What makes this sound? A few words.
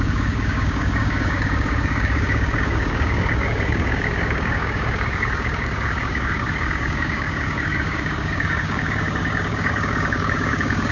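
diesel engine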